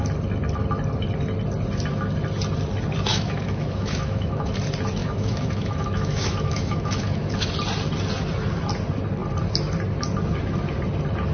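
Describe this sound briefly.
Water dripping into a ceramic sink: scattered single drops over a steady low hum.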